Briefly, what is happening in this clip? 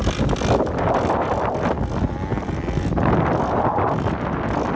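Quad bike (ATV) engines running and revving, with wind buffeting the microphone.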